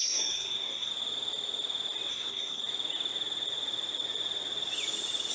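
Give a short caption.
Insects keep up a steady, high-pitched drone throughout.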